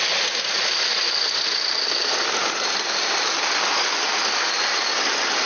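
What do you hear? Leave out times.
Live-steam model train running past close by on its ground-level track: a steady rushing, rattling noise of the train and its wheels on the rails.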